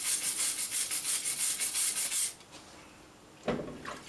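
Hand wire brush scrubbing a smear of mortar off real stone veneer in quick back-and-forth strokes, several a second. The brushing stops about two and a half seconds in, and a single thump follows about a second later.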